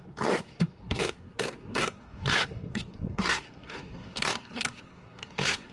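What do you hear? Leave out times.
Hand tools scraping on brick and mortar.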